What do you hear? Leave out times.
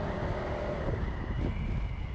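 City street traffic running steadily with a heavy low rumble.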